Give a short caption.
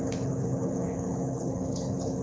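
Moong dal with bottle gourd bubbling in an open pressure cooker pot: a few soft pops of bursting bubbles at irregular moments over a steady low hum.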